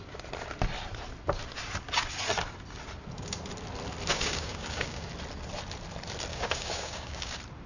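Clear plastic bag crinkling and rustling as a thin letterpress printing plate is slid out of it and handled. The rustles come in short, scattered bursts, with a few soft taps.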